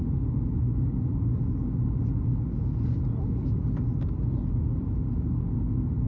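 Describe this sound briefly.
Steady low drone inside a Boeing 737 cabin during the descent to landing: engine and airflow noise heard from a window seat, with no changes in pitch or level.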